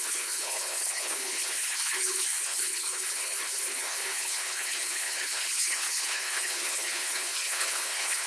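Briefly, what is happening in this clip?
Angle grinder with a flap disc grinding rust off the sheet-steel edge of an old VW bus apron panel: a steady, high motor whine with the hiss of the disc on metal.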